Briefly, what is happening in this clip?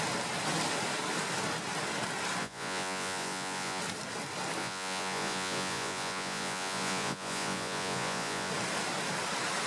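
Storm surf and gale wind: heavy waves breaking on a concrete breakwater, a steady rushing noise of wind and water with a few momentary dips.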